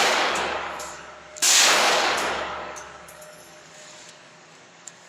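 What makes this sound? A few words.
pistol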